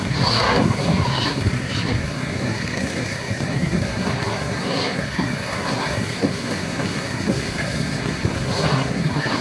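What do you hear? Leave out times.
Concrete pump truck's diesel engine running steadily as the heavy truck creeps forward over rough, grassy ground, with scattered short clicks and knocks over the engine sound.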